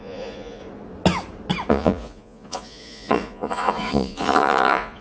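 A person coughing in a string of sharp, irregular coughs, ending in a rapid, rasping burst near the end: coughing from a hit of vaporizer vapour.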